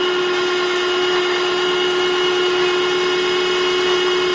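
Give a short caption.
Electric winch motor driving the telescopic lattice mast of a Salzgitter FTM 25/6 mobile mast, running at a steady pitch with a high whine.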